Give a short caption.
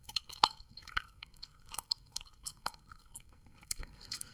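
Gum chewed close to a microphone.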